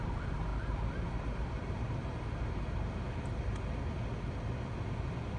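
Wailing siren of an emergency response car fading out about a second in, leaving steady street traffic noise with a low rumble.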